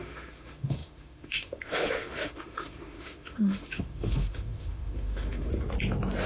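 Fingers mixing and squeezing cooked rice with curry on a plate: soft, wet squishing in short, irregular bouts, with a few light clicks.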